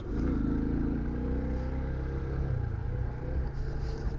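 Small-displacement motorcycle engine running at low riding speed, its note shifting a little in pitch during the first couple of seconds and then holding steady.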